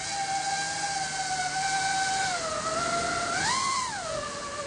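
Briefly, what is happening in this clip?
Brushless motors and five-blade 5045 props of a 5-inch FPV racing quadcopter (RCINPOWER GTS 2205 2350KV on 4S) whining, heard up close from the camera mounted on the craft.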